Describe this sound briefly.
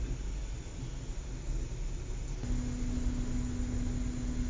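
Coach bus engine and road rumble heard from inside the moving bus, a heavy steady low rumble.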